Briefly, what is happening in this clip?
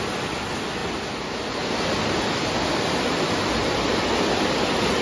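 Lionel O-gauge steam locomotive and passenger cars rolling on three-rail tubular track.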